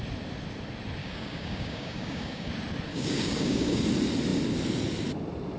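Sea surf with wind buffeting the microphone, a steady rushing noise with low rumble. About two and a half seconds in, a louder hiss cuts in for about two seconds and stops abruptly.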